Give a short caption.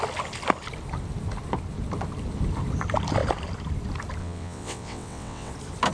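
A hooked snook splashing and thrashing at the surface beside a kayak as it is played in. A few sharp knocks are scattered through over a steady low rumble.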